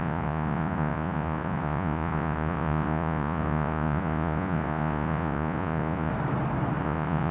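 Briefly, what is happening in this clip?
Steady wash of dense freeway traffic noise.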